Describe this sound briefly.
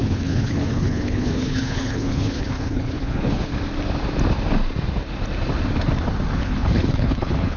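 Motorcycle engine running under way, with wind noise.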